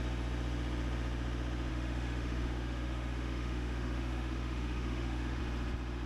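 Engine of a JLG 800AJ articulating boom lift running steadily, heard close up. It starts abruptly just after the start, holds an even level and cuts off just after the end.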